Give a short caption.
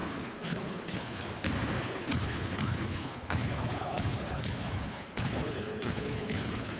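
Step team stomping and clapping in unison, a fast rhythm of sharp stomps on a wooden gym floor and hand claps, each echoing in the large hall.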